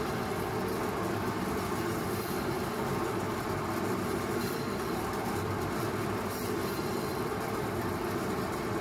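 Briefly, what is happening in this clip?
Butcher's meat bandsaw running steadily while cutting a lamb forequarter through meat and bone into chops.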